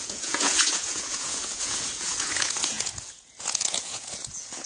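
Clear plastic wrapping crinkling and crackling as it is handled and pulled off a Nerf magazine, with a short pause a little past halfway.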